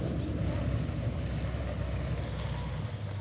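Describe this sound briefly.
A pickup truck driving past.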